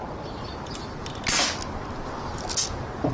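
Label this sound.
air rifle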